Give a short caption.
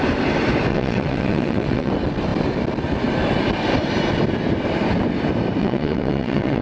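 Victorian Railways R class steam locomotives R761 and R707, double-heading a passenger train and working uphill, pass close by with heavy exhaust.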